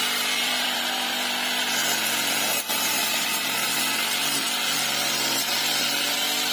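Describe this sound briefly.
Petrol brush cutter running while cutting grass.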